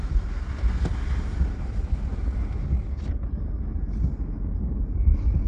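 Road noise inside a vehicle driving on a wet road: a steady low rumble with tyre hiss. The higher hiss drops away suddenly about three seconds in.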